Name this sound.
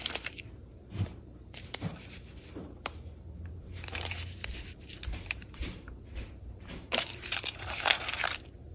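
paper packaging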